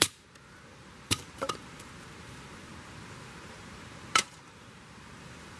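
Firewood being chopped: a few sharp, separate strikes, with a quick double knock about one and a half seconds in, over a steady background hiss.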